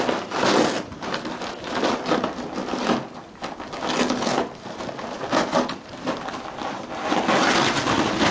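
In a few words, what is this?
wrapping paper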